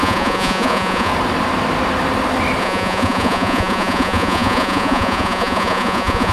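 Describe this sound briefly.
Freight train of open box wagons rolling past: a steady rumble of wheels on rail with a steady hum running under it.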